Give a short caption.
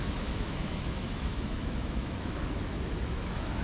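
Steady rushing roar of a rain-swollen waterfall and river, with a low rumble underneath.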